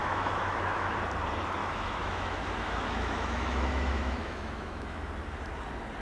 herne-unser fritz - am westhafen